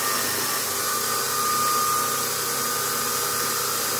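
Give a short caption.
Electric drill driving a sanding disc, its motor running steadily with a high whine.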